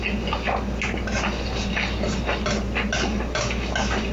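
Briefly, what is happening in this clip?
A person eating with chopsticks.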